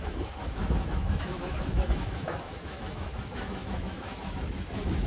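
1927 SACM 040 T steam tank locomotive working uphill, heard from the open carriage just behind it: a steady mix of wheels clattering on the rails and the engine's exhaust.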